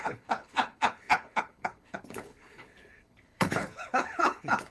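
Men laughing hard: a run of rhythmic laughs, about four a second, that trails off, then a second loud burst of laughter about three seconds in.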